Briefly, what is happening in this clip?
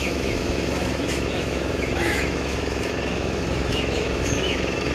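A steady low engine rumble runs unbroken, with a few faint chirps above it.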